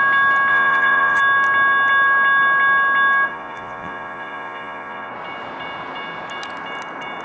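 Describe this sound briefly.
A grade-crossing warning bell ringing steadily at one pitch.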